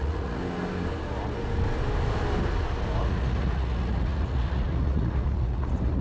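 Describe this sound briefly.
Car driving on the road: a low rumble of engine and tyre noise with wind buffeting the microphone.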